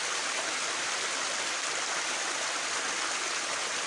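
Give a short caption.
Small creek pouring over a short drop, a steady rush of splashing water.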